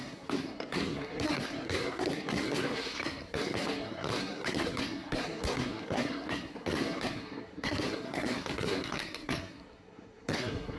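Volt "Glitter Willow 2 Colorz" firework cake firing shot after shot: sharp launch reports and bursts, several a second. A short lull comes near the end before the shots start again.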